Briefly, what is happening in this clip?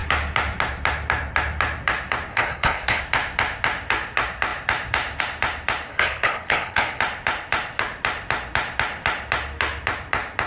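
Tok sen massage.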